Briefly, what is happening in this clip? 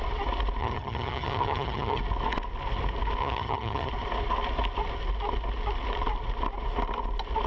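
Mountain bike rolling fast downhill on a dirt and gravel trail: a steady rumble of tyres on dirt and wind on the microphone, with many small knocks and rattles as the bike goes over rough ground.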